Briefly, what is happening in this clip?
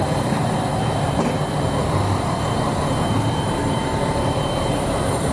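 Steady hiss and rumble in the cab of a live steam locomotive standing in steam, with faint steady high-pitched whines over it.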